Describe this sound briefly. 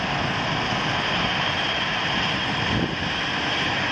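Boeing 737-800's twin CFM56-7B turbofan engines at takeoff climb power as the jet climbs away.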